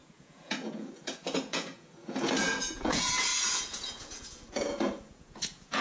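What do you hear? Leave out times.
Plates and cutlery clattering and clinking as dishes are handled at a dish rack.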